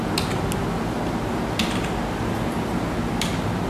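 A few short, sharp button or key clicks, spaced irregularly about a second or more apart, as a serial number is keyed in. Under them runs a steady low hum of background noise.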